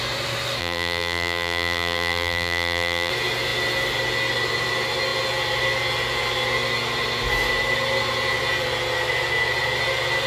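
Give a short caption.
Handheld electric polisher with a white 3M 4100 polishing pad running steadily against shower glass, a constant high whine over its hum, buffing off hard-water spots with polishing compound.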